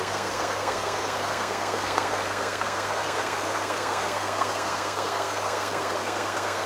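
Shallow stream flowing over stones: a faint, steady rush of water, with a low steady hum underneath.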